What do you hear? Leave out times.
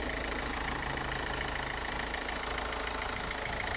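Citroën C2 1.4 HDi four-cylinder diesel engine idling steadily, with a rapid, even ticking.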